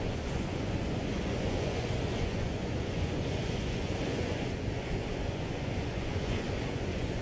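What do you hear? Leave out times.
Storm wind buffeting the microphone over the steady rush of a rough, whitecapped sea.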